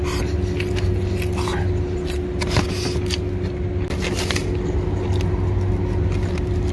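Close-up eating sounds: chewing, with short clicks and scrapes of a fork in a food container, and one sharp click about a third of the way through. Under it runs a steady hum inside a parked truck's cab.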